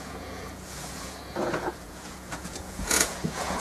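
Small plastic handling sounds, probably a fabric-softener cap and bottles moved on a work table: a short squeak about one and a half seconds in, then a quick run of clicks and knocks near the end, over a faint steady hum.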